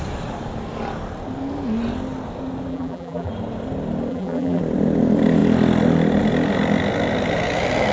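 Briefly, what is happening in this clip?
Motorcycle engine running on the move, with steady wind and road noise.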